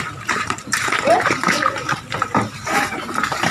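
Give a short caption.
Indistinct voices of people talking in short spells, with scattered knocks and rustles from potted fruit plants in grow bags being handled and loaded.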